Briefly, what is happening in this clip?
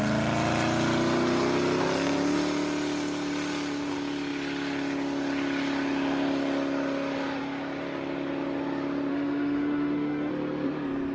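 High-performance car engines revving hard, cut together from several clips.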